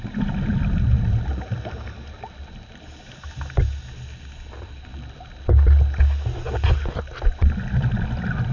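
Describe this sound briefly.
Muffled underwater sound through a camera housing.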